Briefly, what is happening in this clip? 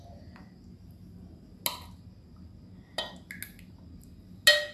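Metal ladle clinking and scraping against a steel pot and a soup bowl while soup is served, about eight separate knocks, some trailing into a brief scrape or pour.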